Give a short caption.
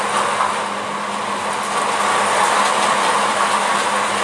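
Steady drone of running machinery in a ship's engine room: a constant low hum under a broad hiss.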